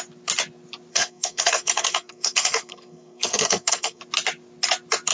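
Typing on a computer keyboard: quick, irregular keystrokes in runs, with a brief pause about three seconds in, over a faint steady hum.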